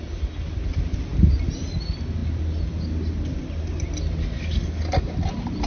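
Outdoor garden background with a steady low rumble and a few faint bird chirps, a dull low thump about a second in and a louder one near the end, and light clicks as small objects are handled.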